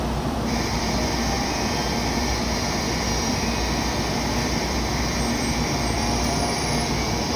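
Station departure bell ringing steadily for about seven seconds, starting about a second in, over the low steady hum of an N700A Shinkansen standing at the platform ready to depart. The bell is the signal that the train is about to leave.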